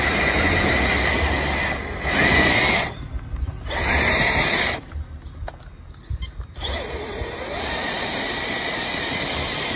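TRX-4 Sport RC crawler's Holmes Hobbies Revolver motor on a Castle SW4 ESC, whining through its geared drivetrain under throttle as the truck climbs loose dirt. It cuts out briefly about three seconds in, and again for a couple of seconds around the middle, before picking up again.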